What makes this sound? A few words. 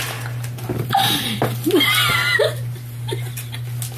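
child voice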